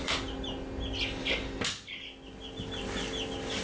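Two sharp clicks, one just after the start and a louder one a little before the middle, over a steady low electrical hum. A run of faint, quick, high chirps from a bird goes on through most of the rest.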